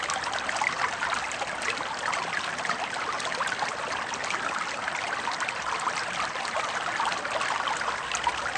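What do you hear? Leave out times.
Shallow river water flowing steadily.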